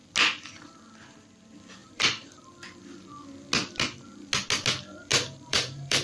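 Sharp taps of a hard purple plastic object against a braided whip cord and the table beneath it: a few spaced taps at first, then quicker ones about three a second from about three seconds in.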